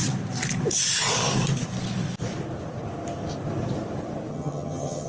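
A strong magnet on a rope thrown out and splashing into the river about half a second in, over a steady low rumble.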